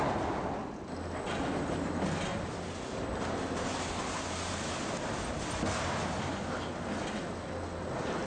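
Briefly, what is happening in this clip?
Sawmill log-handling conveyors and steel machinery running with a continuous clatter, broken by repeated knocks of logs against steel.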